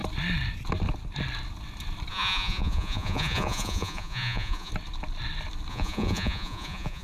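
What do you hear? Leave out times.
Mountain bike ridden down a dirt singletrack, heard from a camera mounted on the rider or bike: a constant low rumble of wind and tyre noise, broken by frequent sharp knocks and rattles as the bike goes over bumps.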